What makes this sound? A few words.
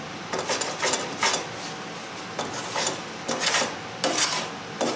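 hand tool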